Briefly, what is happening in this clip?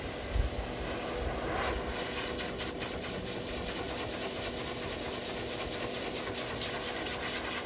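High-velocity dog dryer blowing air through its hose: a steady rushing hiss over a low, even motor hum. The air sound rises and falls a little as the nozzle is worked over the dog's coat.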